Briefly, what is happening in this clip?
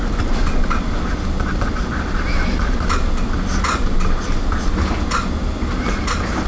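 Plastic stylus nib scratching and tapping on the glass of a Wacom Cintiq pen display, in quick, irregular strokes, faint over a low steady hum.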